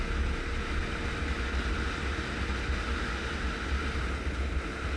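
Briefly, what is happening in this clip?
A motorcycle cruising at steady speed, heard from a camera mounted on the bike: a constant rush of wind on the microphone over a low rumble.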